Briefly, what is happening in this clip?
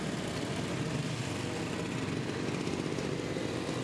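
A line of motorcycles riding past one after another at low speed, engines running steadily, the pitch rising and falling as each bike passes close by.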